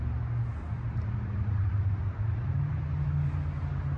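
A vehicle engine idling with a steady low hum, its pitch stepping slightly higher near three seconds in.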